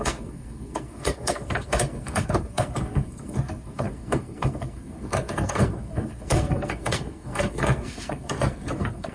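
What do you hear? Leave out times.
Irregular clicks, taps and knocks of plastic and metal parts as a cassette tape mechanism is handled and worked back into the chassis of a Sharp GF-8585 boombox, with a few louder knocks among them.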